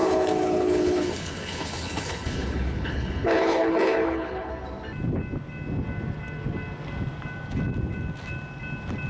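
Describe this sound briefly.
Nathan K5LA five-chime air horn on Amtrak GE Genesis locomotive #153 sounding a long, a short, a long and a short blast as it approaches and passes.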